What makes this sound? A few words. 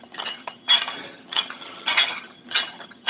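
dumbbell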